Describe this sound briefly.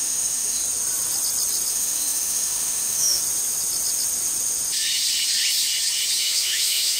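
Chorus of autumn insects.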